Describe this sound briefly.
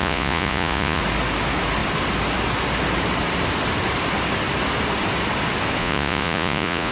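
Steady rushing roar of a waterfall, an even noise of falling water.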